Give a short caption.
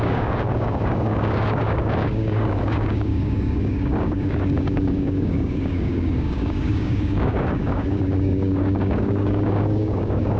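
Kawasaki Z750's inline-four engine running through an Akrapovic exhaust with the dB killer removed, at a steady cruise with wind rushing over the microphone. The engine note drops a little as the bike slows.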